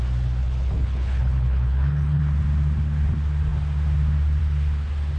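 Outboard motor of a skiff running under way, a steady low drone that picks up about one and a half seconds in, with wind buffeting the microphone and water rushing along the hull.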